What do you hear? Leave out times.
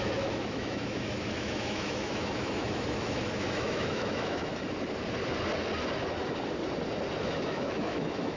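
Amtrak Superliner bilevel passenger cars and autorack cars rolling past close by. Their steel wheels run with a steady loud rumble and a rhythmic clickety-clack as each set of wheels crosses the rail joints.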